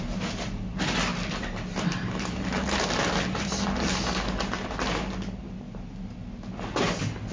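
Plastic bags holding skeins of yarn rustling and crinkling as they are picked up and moved, with a sharp knock about seven seconds in.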